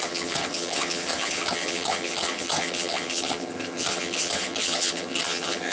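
Paper-stock baseball trading cards being flipped through by hand, one card slid off the front of the stack and onto the back at a time. The result is a quick, irregular run of soft ticks and slides.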